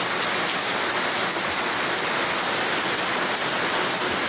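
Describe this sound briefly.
Heavy rain pouring down steadily.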